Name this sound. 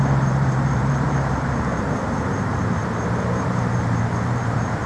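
road traffic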